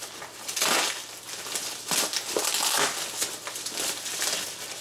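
Plastic bubble wrap being handled and pulled open by hand, crinkling and rustling, with sharper louder crackles about one, two and three seconds in.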